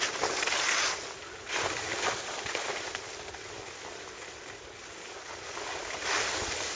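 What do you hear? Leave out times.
Skis hissing and scraping over packed, grooved snow during a downhill run, with wind rushing on the microphone.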